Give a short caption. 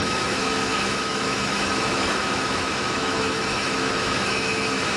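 Nakamura-Tome NTJ-100 CNC lathe machining a metal ball, its rotating tool drilling holes: a steady machine whine with several constant tones over a hiss.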